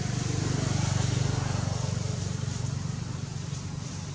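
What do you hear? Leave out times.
A motor vehicle passing.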